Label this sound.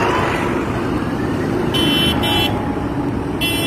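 tractor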